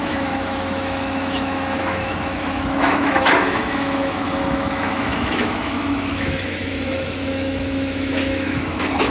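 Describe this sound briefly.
Hitachi UH045 excavator's diesel engine running steadily under load while it digs.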